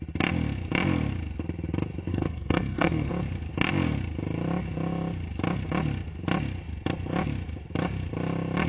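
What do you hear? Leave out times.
Yamaha YFZ450 quad's single-cylinder four-stroke engine running under changing throttle as it rides over rough dirt trail, with rattles and knocks from the machine over the bumps.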